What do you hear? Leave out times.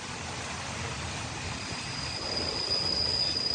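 Passenger train running along the rails, heard from an open carriage window.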